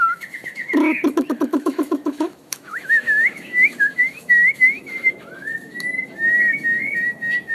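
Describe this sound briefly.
Caged magpie and black-throated laughingthrush whistling and calling: varied clear whistled phrases and gliding notes, with rapid rattling trills.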